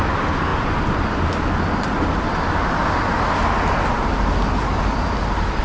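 Steady outdoor ambience from a camera carried along a road: a heavy low rumble under an even hiss, with no distinct events.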